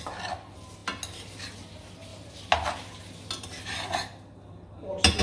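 Utensils clinking and knocking against dishes or a pot, a run of separate sharp clinks with a louder pair near the end.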